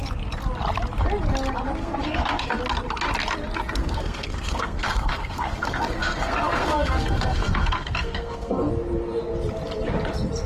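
Water splashing and dribbling in a plastic basin as hands, a small plastic cup and a plastic bowl are dipped and wetted, in irregular short splashes. Voices talk in the background.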